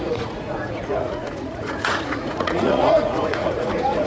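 Softball bat striking a slowpitch softball once with a sharp crack about halfway through, followed by men's voices calling out.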